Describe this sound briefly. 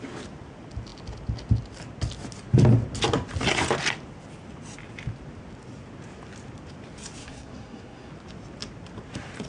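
Handling noises of craft work with jute twine and glue at a table.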